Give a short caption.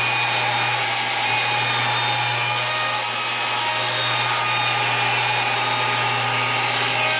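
Table saw ripping a long softwood board lengthwise.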